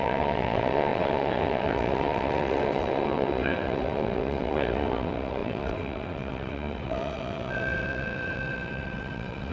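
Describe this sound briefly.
Running noise heard from inside a carriage of an Alstom Metropolis C830 metro train, with a motor whine that slowly falls in pitch.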